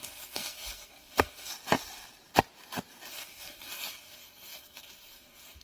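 Four sharp knocks about half a second apart: a hand tool striking the ground while digging out a buried steel cable.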